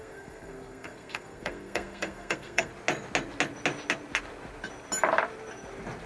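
About a dozen quick metal taps, roughly four a second, as a hammer strikes the tool held against a Gazi electric water pump to work its bearing loose. Near the end a short, louder metallic rattle.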